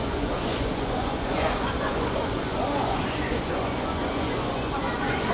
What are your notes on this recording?
waiting for the shuttle to pick the passengers to the plane. talks, hiss of the nearby plane